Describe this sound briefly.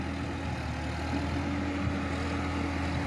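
Sonalika DI-50 RX tractor's diesel engine running steadily as the tractor drives slowly over mud, a constant low hum that grows slightly louder as it approaches.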